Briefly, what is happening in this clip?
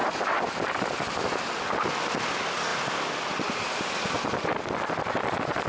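Road traffic passing along a busy city road, with wind noise on the microphone.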